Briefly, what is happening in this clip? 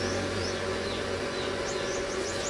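Steady electric hum of a welding machine standing by.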